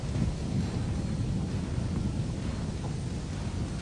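Steady wind noise buffeting the microphone of outdoor footage: an even, low rushing sound with no distinct events.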